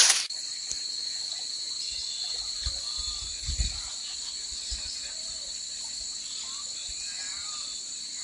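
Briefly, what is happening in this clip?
Twig broom sweeping leaves and dirt on a path.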